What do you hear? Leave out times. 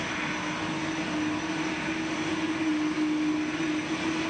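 Jet engines of a Lufthansa Cargo MD-11F trijet running at low taxi power.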